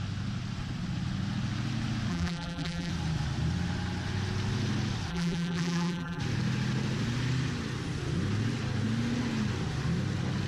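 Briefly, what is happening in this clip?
Ford Super Duty pickup's 6.4 L Power Stroke V8 diesel pulling through deep mud and water, its revs rising and falling unevenly, growing steadily louder as the truck comes close and passes. Muddy water is splashing and churning around the tyres.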